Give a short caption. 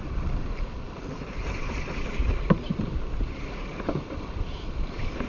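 Wind and water noise on the microphone of a small boat at sea: a steady low rumble with a few light knocks.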